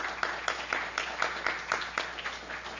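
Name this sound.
applause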